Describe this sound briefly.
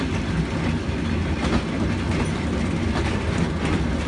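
A Ravenglass & Eskdale Railway carriage on the 15-inch-gauge line, heard from inside as it runs along the track. The wheels on the rails give a steady low rumble, with a few sharp clicks now and then.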